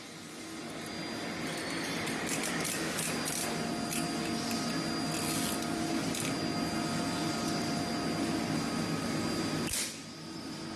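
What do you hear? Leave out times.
IKSB-1250 capacitor-discharge insulation nail welder firing insulation pins onto a steel plate with a contact stud welding gun.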